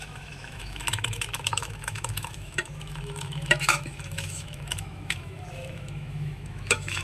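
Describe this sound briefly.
Steel kitchen vessels and a spoon scraping and clinking as freshly curdled chhena is tipped out and strained through a cloth.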